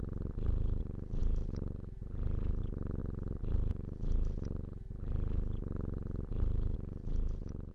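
Domestic cat purring close up, swelling and fading in a steady cycle a little more than once a second; it cuts off suddenly near the end.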